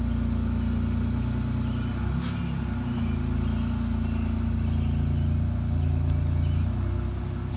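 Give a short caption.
Buick Grand National's turbocharged V6 running at idle through a 3-inch Pypes exhaust with Dynomax Super Turbo mufflers, a steady deep rumble with small changes in pitch as the car rolls slowly.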